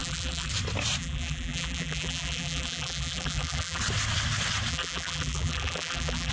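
Fire ant killer granules shaken from a plastic bag, pattering faintly onto an ant mound in grass as a scatter of small irregular ticks, with a sharper tick about half a second in and another near the end.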